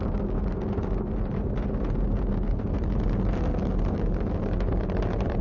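SpaceX Falcon 9 first stage's nine Merlin engines heard from the ground during ascent: a steady deep rumble with a dense crackle.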